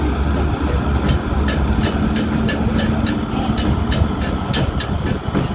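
Diesel engines of construction machinery running steadily, a tracked excavator and a small crawler bulldozer pushing sand, with repeated sharp clanks from about one and a half seconds in.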